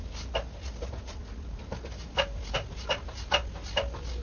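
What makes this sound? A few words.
tube bender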